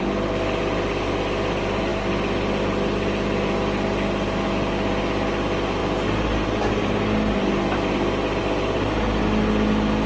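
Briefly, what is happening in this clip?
Mini excavator's small diesel engine running steadily, its note swelling at times as the hydraulics take load.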